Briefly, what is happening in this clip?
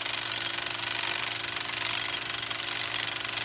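50-joule petrol jackhammer hammering rapidly and steadily without a break, driving a steel micro-pile rod into firm ground.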